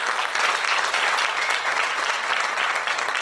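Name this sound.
applause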